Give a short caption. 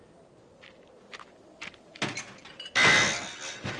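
Work-site noises.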